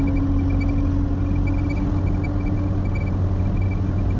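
Eicher truck's diesel engine and road rumble heard from inside the cab while driving: a steady low drone with a hum that fades out about three seconds in, and a light, irregular ticking rattle.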